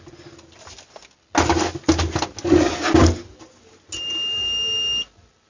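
A small desktop UPS being turned over and set down on a wooden bench, with rubbing and a few knocks, the loudest about three seconds in. Then the UPS gives one steady high beep about a second long as its power button is pressed and it switches on.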